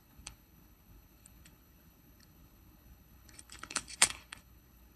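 Thin clear plastic zip bags of square diamond-painting drills crinkling as they are handled, a few faint clicks at first, then a short burst of crackling about four seconds in.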